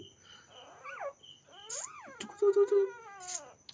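Newborn puppy crying in thin, high squeals: a short one about a second in, another about two seconds in, then a longer wavering cry near the end.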